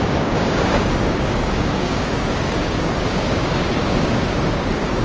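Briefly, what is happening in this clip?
Sea surf washing steadily against a rocky shore, with wind, as an even, unbroken hiss.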